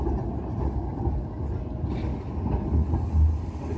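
A regional train moving through the station, a steady low rumble.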